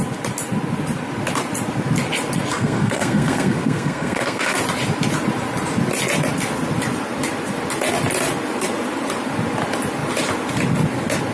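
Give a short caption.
Irregular plastic clicks and taps as hands work on a toy kitchen set's plastic countertop while batteries are fitted into its compartment.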